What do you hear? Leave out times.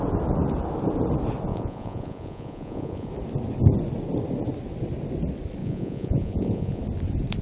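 Close thunderclap.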